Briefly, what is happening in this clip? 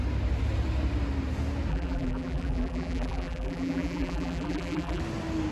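City street traffic.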